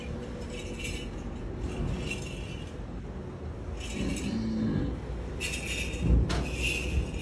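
Light metallic jingling and clinking in irregular short bursts, coming closer together near the end, with one sharp knock a little past the middle.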